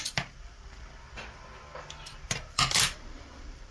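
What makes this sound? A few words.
objects handled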